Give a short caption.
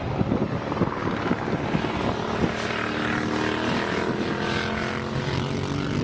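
Racing motorcycle engine running hard on track, its pitch rising and falling with the revs as the bike brakes for a corner and accelerates out of it, with more than one engine tone overlapping.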